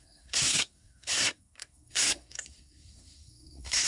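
Keyless chuck of a Lotus cordless drill being twisted by hand to tighten a masonry bit: a handful of short ratcheting bursts, roughly one a second, with quiet between them.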